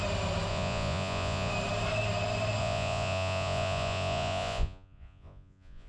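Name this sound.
power tool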